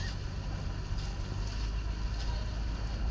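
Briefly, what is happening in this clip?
Engine of an outrigger bangka running steadily while the boat is under way: a low drone over a steady rushing hiss.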